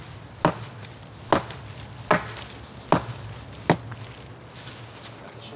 wülfrath, hammerstein, zeittunnel, eingang - wülfrath, hammerstein, zeittunnel, vor eingang
frühjahr 07 morgens - steinhaufen und bearbeitung von steinen am "zeittunel"
project: :resonanzen - neandereland soundmap nrw - sound in public spaces - in & outdoor nearfield recordings
June 2008